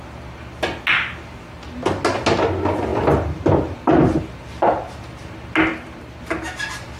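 Pool balls clicking and knocking on a pool table: a string of sharp clicks, a denser clatter about two seconds in, the loudest knock a little past the middle, then a few softer clicks near the end.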